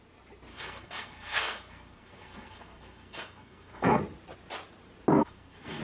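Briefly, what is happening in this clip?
Wooden table parts being handled and set down.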